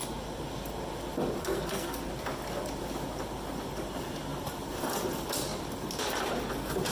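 Scattered clicks, knocks and scraping as hands work wiring and parts loose inside a combine's sheet-steel dash console. There are a few knocks early in the second second, and they come more often in the second half.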